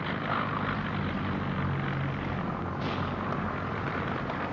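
Propeller aircraft engines droning steadily, a low hum under a rushing noise, from an archival documentary soundtrack.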